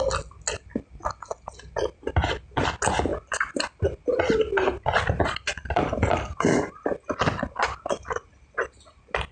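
Chewing a spicy meatball (bakso), with many short, irregular mouth clicks and chewing noises.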